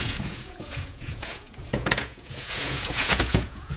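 Scissors cutting through a plastic vacuum-sealer bag, then the plastic bag crinkling and rustling as it is handled, with a few sharp knocks and clicks.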